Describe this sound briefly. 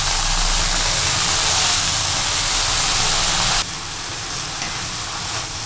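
Freshly washed ponnanganni keerai (dwarf copperleaf greens) sizzling loudly in hot sesame oil in an aluminium kadai as they are stirred with a wooden spatula.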